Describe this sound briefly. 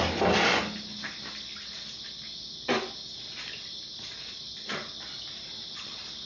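A few metal clanks as a steel cooking grate is slid out of a cabinet smoker.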